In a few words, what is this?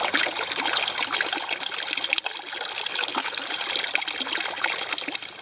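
running water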